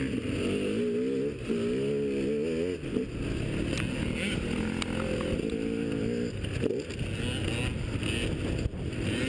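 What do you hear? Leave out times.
Dirt bike engine heard close up from on board while riding, its pitch climbing and dropping again and again as the throttle is opened and closed.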